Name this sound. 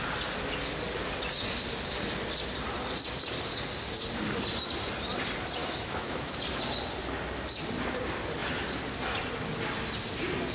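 bird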